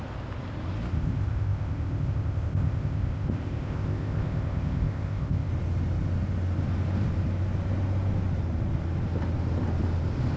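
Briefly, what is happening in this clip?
Car driving.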